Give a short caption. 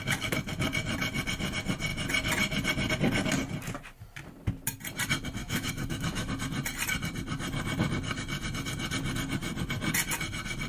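A Santoku knife's steel scrubbed back and forth on a coarse sharpening stone, a steady rasping grind as the heel and bolster area is ground down so the edge lies flat.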